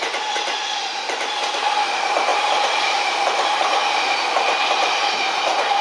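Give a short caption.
Sotetsu 11000 series ten-car electric train passing without stopping.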